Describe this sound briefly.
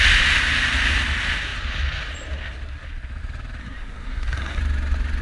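ATV engine running under way on a dirt trail, with wind buffeting the microphone.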